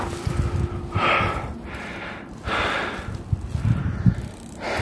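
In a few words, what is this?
breathing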